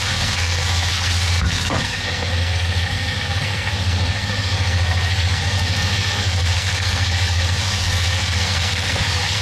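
Small whole fish frying in hot oil in a pan, a steady sizzle, with two light knocks about two seconds in.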